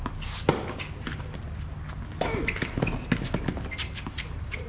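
Tennis rackets striking the ball in a doubles rally on a hard court: sharp pops, with a quick run of them in the middle.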